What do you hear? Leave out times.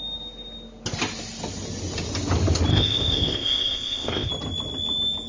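Doors of a KVB Stadtbahn car (cars 2031–2035) working.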